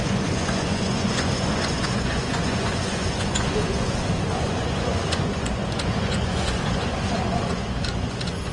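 Scattered light clicks and taps as a motorcycle battery and its terminal leads are handled in a scooter's floorboard battery compartment, over a steady low background rumble.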